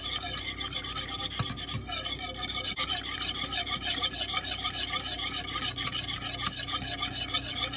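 Wire balloon whisk beating hollandaise sauce of egg yolks and melted butter in a saucepan: a rapid, even scraping and swishing of the wires against the pan, several strokes a second. The sauce is stirred without a break over low heat so the yolks cook without scrambling.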